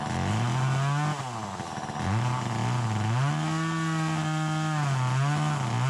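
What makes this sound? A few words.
chainsaw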